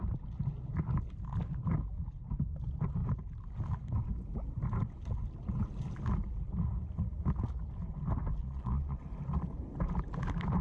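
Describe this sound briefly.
Wind buffeting a camera microphone mounted on an inflatable moving across a lake, with water slapping and splashing irregularly against the inflatable's hull over a steady low rumble.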